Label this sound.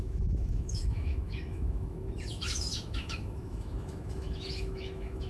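sparrow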